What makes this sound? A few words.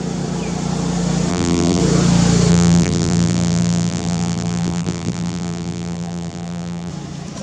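vehicle engine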